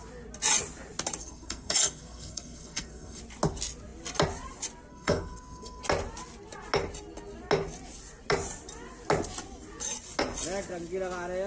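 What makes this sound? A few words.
concrete blocks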